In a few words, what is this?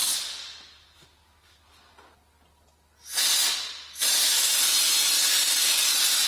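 spray gun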